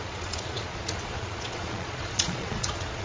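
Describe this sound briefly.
Close-up eating sounds: fingers mixing rice and dal on a steel plate and chewing, with soft wet squishing and a scatter of sharp clicks and crunches.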